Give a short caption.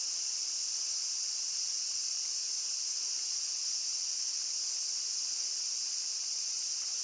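Loud, unbroken, high-pitched shrilling of a summer cicada chorus.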